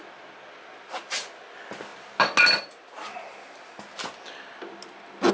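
Metal parts and hand tools clinking and knocking during work on a snow thrower's axle shaft: about half a dozen sharp metallic clinks. The loudest come as a quick pair about two and a half seconds in, with a short ring.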